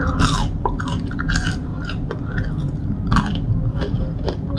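A person chewing a mouthful of seasoned curly fry, with irregular soft crunches; one is more prominent about half a second in and another just past three seconds.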